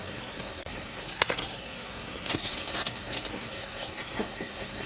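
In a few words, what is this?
puppy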